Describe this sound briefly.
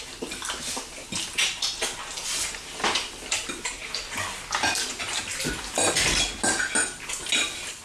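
Metal forks clinking and scraping on ceramic plates during a meal.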